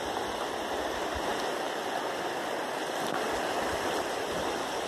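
Small waves lapping steadily on a pebbly lakeshore, an even rushing wash, with one faint click about three seconds in.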